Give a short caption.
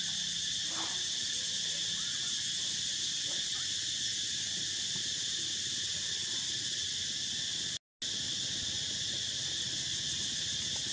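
Steady, shrill insect chorus sounding at several high pitches at once.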